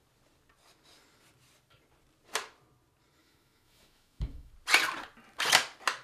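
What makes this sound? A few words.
dart blaster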